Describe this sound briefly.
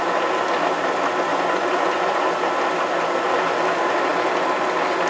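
A metalworking machine tool running steadily: an even mechanical noise with several steady tones through it, including a thin high-pitched one.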